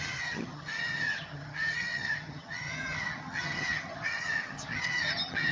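An animal calling over and over: about eight short, harsh calls, each about half a second long and evenly spaced under a second apart.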